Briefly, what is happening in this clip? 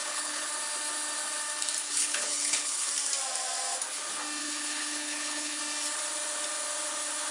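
Hydraulic power unit of a homemade 40-ton forging press, an electric motor driving a hydraulic pump, whining steadily as the ram is worked.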